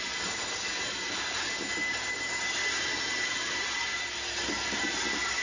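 Moving train: a steady rush of wind and wheel noise with a faint, thin high whine held throughout.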